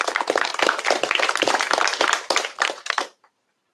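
Audience applauding at the end of a short talk, a dense patter of handclaps that dies away after about three seconds.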